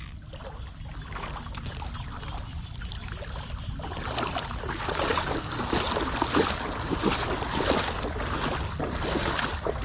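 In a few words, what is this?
wading water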